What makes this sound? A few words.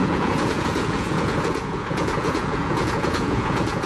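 train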